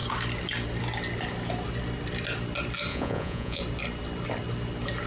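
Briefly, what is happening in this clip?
A person drinking from a glass of ice water.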